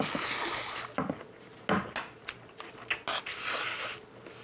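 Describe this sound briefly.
People slurping and chewing Chapagetti black-bean instant noodles.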